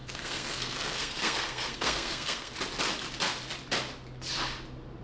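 Packaging rustling and crinkling as it is handled, in quick, uneven strokes, over a faint steady hum.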